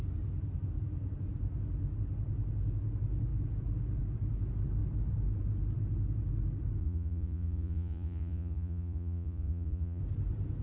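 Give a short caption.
Steady low rumble of road and engine noise inside a moving car's cabin.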